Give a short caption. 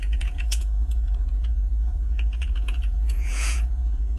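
Computer keyboard typing in short runs of keystrokes, entering lines of dashes.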